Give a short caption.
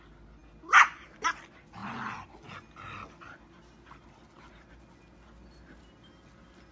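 Dogs barking while play-wrestling: a few softer sounds.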